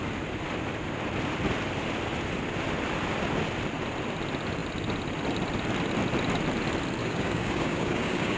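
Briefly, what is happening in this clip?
Wind rushing over the microphone of a motorcycle-mounted camera on a moving Honda CB500, with the bike's engine and road noise underneath.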